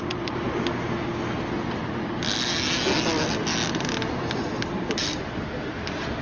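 Fishing reel clicking and ratcheting in quick irregular ticks while a hooked sturgeon pulls against the bent rod.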